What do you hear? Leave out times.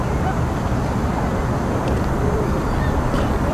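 Outdoor park ambience.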